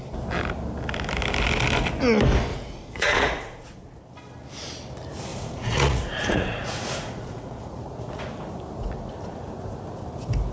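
Hand tools working a rusted, seized screw in a chrome bumper centerpiece plate: scraping, then two loud short sharp sounds about two and a half and three seconds in, and a couple of clicks near the middle as a screwdriver is set down on the metal piece.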